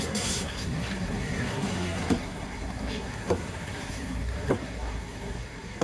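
Steady low background rumble with faint distant voices, broken by three sharp knocks evenly spaced a little over a second apart in the middle of the stretch.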